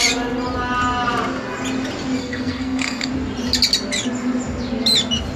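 Caged small parrots chirping: a handful of short, sharp high calls, the loudest clustered in the second half, over a steady low hum.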